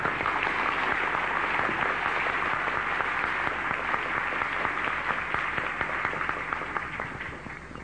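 An audience applauding, a dense patter of many hands clapping that fades out near the end.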